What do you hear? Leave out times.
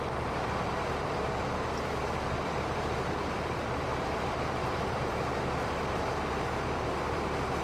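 Shantui crawler bulldozer's diesel engine running steadily under load as the dozer pushes a pile of wet earth.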